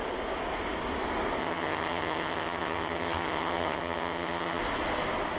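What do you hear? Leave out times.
Boeing 787-9 Dreamliner's twin turbofan engines at high power on its takeoff roll, a steady, unbroken jet roar.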